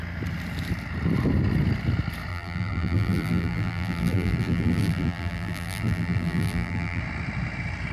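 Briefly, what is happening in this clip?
Diesel tractor engines running steadily under load while ploughing, a constant low drone.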